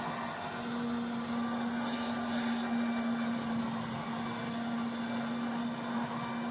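Garden leaf blower (blower-vacuum in blowing mode) running steadily: an even motor tone under a constant rush of air.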